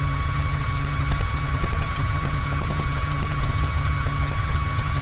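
Steady electrical hum with a faint high whine and hiss from the recording chain, with faint irregular ticks.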